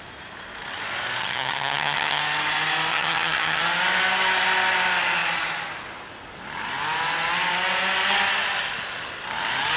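A motor vehicle's engine accelerating through the gears: its pitch climbs steadily, dips briefly about six and nine seconds in at the shifts, and climbs again each time.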